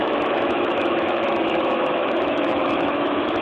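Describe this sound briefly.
Tractor engine running steadily, with the hydraulic boom-arm flail mower rig on it, as the tractor drives off and turns across the lawn: a loud, even drone with a steady pitch.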